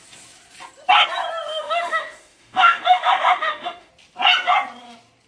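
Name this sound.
dog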